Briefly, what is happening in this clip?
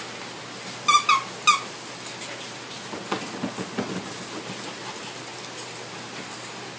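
A squeaky dog toy being squeezed.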